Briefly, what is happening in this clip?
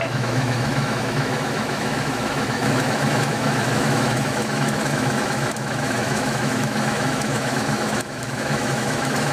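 Milling machine motor and spindle running steadily while a drill bit cuts tapping holes in a metal mounting plate.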